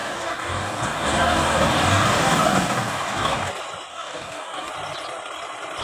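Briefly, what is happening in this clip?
Kubota M6040SU tractor's diesel engine running as it plows.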